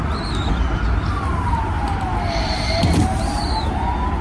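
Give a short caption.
A siren wailing slowly up and down over a low street rumble, with sharp knocks of the model suspension assembly being handled and set on the wooden table.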